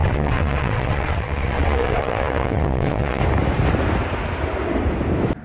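Jet airliner passing low on its landing approach: a loud, steady rush of engine noise with wind buffeting the microphone. It cuts off suddenly near the end.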